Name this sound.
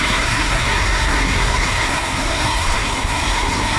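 motorcycle engine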